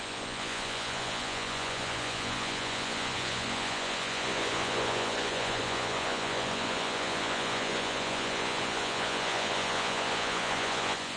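Shallow forest stream rushing over rocks, a steady watery rush that grows louder about a third of the way in and drops off abruptly near the end.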